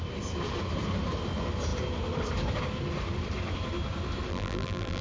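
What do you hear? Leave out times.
Vienna U-Bahn U6 Type T1 train heard from inside the car while running at speed: a steady rumble of wheels and drive with a low hum and a few light clicks.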